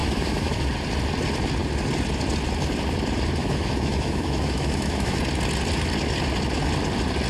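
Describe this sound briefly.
1929 Ford Tri-Motor's three radial piston engines running with propellers turning.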